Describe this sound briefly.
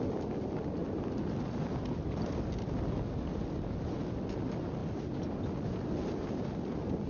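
Wind buffeting the microphone aboard a sailboat under way: a loud, steady low rumble.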